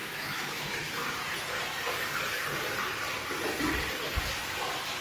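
Water running steadily, an even rushing hiss.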